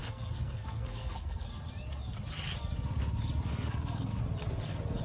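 Strips of young palm leaf rustling and being cut with a knife, over a low rumble that grows louder about three seconds in.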